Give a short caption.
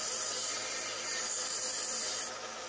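Bench belt sander running, grinding down the head of a handle pin on a 1960s Ulster camping knife pressed against the belt, so the pin can be pulled out.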